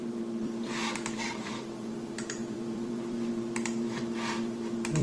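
Scattered clicks from a computer mouse and keyboard, a few at a time, over a steady low hum.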